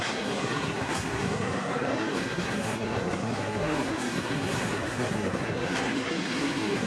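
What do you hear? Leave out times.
Double-stack intermodal well cars rolling steadily past close by: a loud, continuous rumble of steel wheels on rail with irregular clicking over the rail joints.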